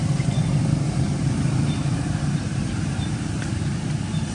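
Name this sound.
vehicle engine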